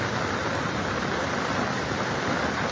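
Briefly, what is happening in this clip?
Steady rushing noise of a muddy river in flood, mixed with heavy rain.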